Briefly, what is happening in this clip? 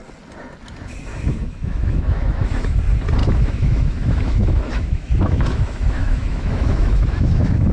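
Wind rushing over a helmet-mounted camera's microphone, with tyre rumble and scattered knocks and rattles from a mountain bike riding down a dirt trail.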